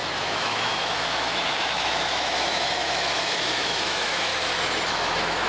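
MAN tractor unit's diesel engine running as the truck pulls away from a standstill and drives past close by, growing louder toward the end.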